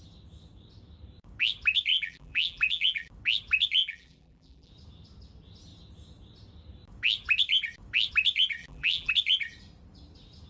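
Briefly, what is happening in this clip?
Red-whiskered bulbul singing.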